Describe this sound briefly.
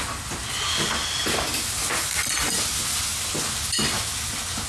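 Dishes and cutlery clinking and knocking while food is being plated.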